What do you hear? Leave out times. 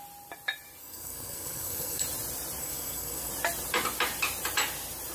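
Steel striking steel at a truck's leaf-spring hanger.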